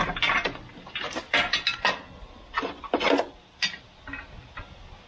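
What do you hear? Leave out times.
Irregular metal clinks and knocks as a steel three-point quick hitch and the tractor's top link are handled and pinned together by hand, some clinks ringing briefly.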